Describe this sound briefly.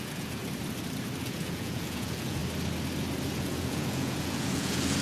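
Steady rain falling on wet pavement and splashing into a puddle, with a low rumble underneath.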